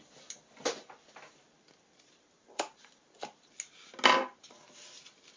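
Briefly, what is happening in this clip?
A pair of scissors handled on a wooden tabletop and snipping through twine: several separate sharp clicks and knocks, with faint rustling of the paper-wrapped packet between them.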